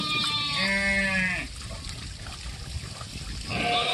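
A flock of livestock bleating: overlapping calls at the start, a longer bleat about a second in that falls in pitch at its end, and another call starting near the end.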